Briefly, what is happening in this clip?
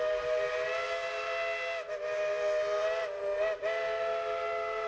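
Narrow-gauge steam locomotive's chime whistle blowing long, drawn-out blasts, several notes sounding together as one chord, broken by short gaps.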